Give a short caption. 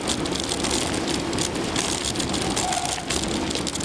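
Mountain bike ridden along a woodland trail: a steady rush of tyre and trail noise, with frequent small clicks and rattles from the bike.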